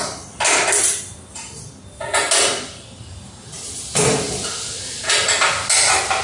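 A wrench and other hand tools clinking and scraping against the metal of a Wheel Horse garden tractor's dash, in several short bursts of clatter as parts are worked loose.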